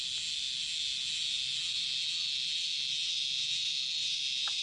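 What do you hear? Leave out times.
A cicada on a tree trunk calling: a loud, continuous high-pitched buzz, the 'kriuk kriuk' noise, growing steadily louder.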